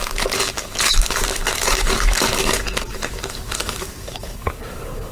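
Plastic wrapper of a trading-card pack crinkling and tearing as it is pulled open by hand, the crinkling thinning out in the last couple of seconds.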